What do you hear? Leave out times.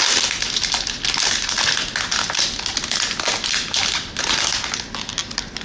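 Plastic wrapper of a Donruss cello pack of trading cards being torn open and crumpled in the hands.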